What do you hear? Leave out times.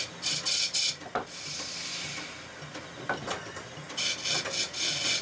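Wood lathe turning a horse chestnut (tochi) bowl: a long steel turning tool cuts into the spinning wood in several long stretches of high hiss. Between cuts come sharp knocks of steel tools being handled, over a low steady hum.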